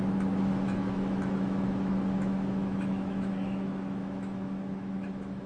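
Steady electrical hum from stabled Comeng electric suburban trains, with faint regular ticking about twice a second; the hum grows a little fainter toward the end.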